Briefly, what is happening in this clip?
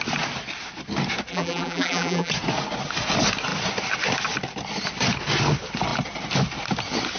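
A cabin air filter's frame scraping and knocking against its plastic housing as it is pushed into the guide grooves, with many short clicks and rustles of handling.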